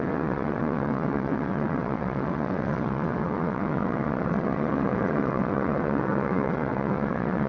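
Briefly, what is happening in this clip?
Steady, jet-like roar of a power plant across the lake: an even rushing noise that holds level without rising or falling.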